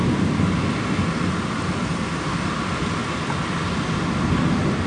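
Thunder rolling in a long, continuous low rumble that eases slightly in the middle and swells again near the end.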